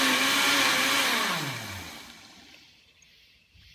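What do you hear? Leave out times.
Countertop blender running steadily, blending a lemonade mixture, with a hand holding the lid on the jar.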